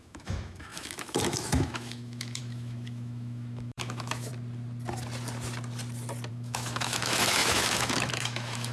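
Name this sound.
packaging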